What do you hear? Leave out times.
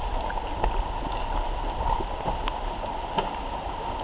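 Footsteps of a person walking on a wet forest trail.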